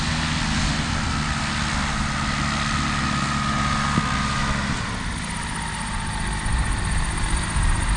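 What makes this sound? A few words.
propeller aircraft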